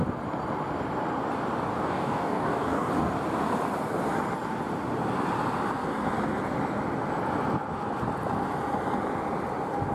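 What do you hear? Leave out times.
Steady vehicle noise from emergency vehicles running at the station apron, mixed with road traffic. A faint steady whine holds throughout, with no siren sounding.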